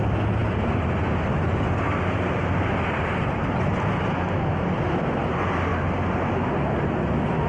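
Steady city street noise: continuous road traffic, with no single sound standing out.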